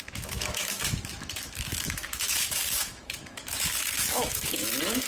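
Quick clicks and taps of gloved hands working on a plastic toy figure's arm and its packaging, with some rustling. Near the end come a few short wavering pitched sounds.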